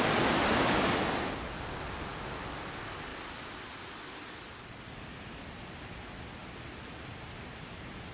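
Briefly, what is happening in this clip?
Wind buffeting a microphone on the outside of a van on a gravel mountain road, with low rumble.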